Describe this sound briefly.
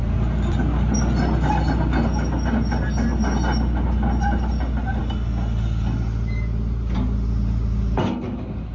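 Hitachi ZX225USLC-5B excavator's diesel engine running steadily.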